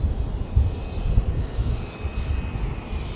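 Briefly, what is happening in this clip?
Pratt & Whitney PT6A turboprop of a Cessna 208B Grand Caravan running as the aircraft rolls along the runway.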